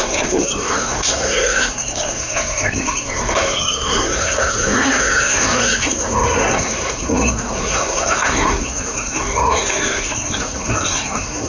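A flock of broiler chickens clucking and calling, many short calls overlapping, with a single sharp click about a second in.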